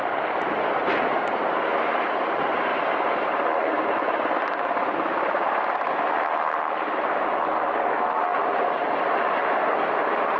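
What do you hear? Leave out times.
UH-60 Black Hawk helicopter hovering low over water with a bucket slung beneath it: loud, steady rotor and turbine noise.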